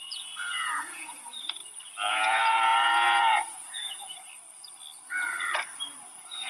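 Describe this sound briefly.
Cattle mooing.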